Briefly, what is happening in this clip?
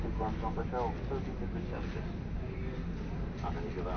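Steady low drone from the parked airliner and gate machinery.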